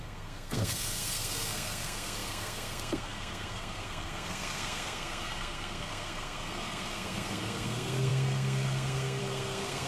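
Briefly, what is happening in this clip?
Freight train of wood-chip hopper cars rolling through a grade crossing: a steady rumble of wheels on the rails, heard from inside a car.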